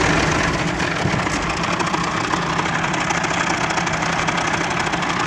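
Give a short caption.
Massey Ferguson tractor's diesel engine running steadily while its hydraulics tip up a trolley bed through the newly repaired jack.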